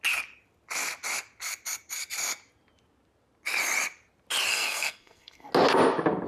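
Aerosol can of CRC heavy-duty silicone spray hissing through its red straw, first in a quick string of short squirts and then in two longer ones, as silicone lubricant is sprayed into rubber hose ends. About five and a half seconds in comes a louder knock and scrape.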